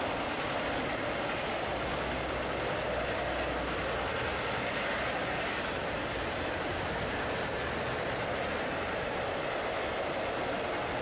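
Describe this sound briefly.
Double-stack intermodal freight train passing at about 50 mph: the steady, loud rolling noise of its container cars' wheels on the rails.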